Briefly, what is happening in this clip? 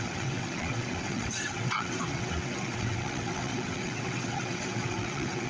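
Steady hum and rush of a light-rail train standing at a station platform.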